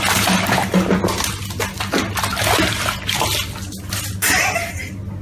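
Bathwater splashing in irregular bursts as a cat thrashes in a bubble bath and scrambles out, over a steady low hum.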